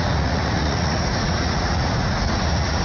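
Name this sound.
traffic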